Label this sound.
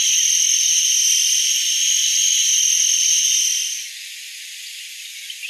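insects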